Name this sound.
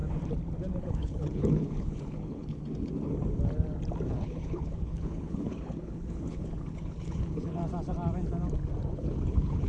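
boat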